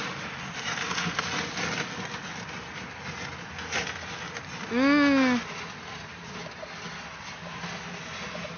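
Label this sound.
woman humming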